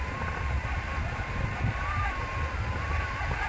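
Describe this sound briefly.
Airflow buffeting the camera's microphone in tandem paraglider flight, a steady rumble with uneven gusts. A thin, slowly wavering whistle rides over it.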